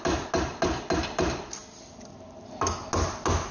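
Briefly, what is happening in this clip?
Hammer blows on a screwdriver, driving the copper winding out of a microwave oven transformer's steel core held in a bench vise. A few light knocks come first.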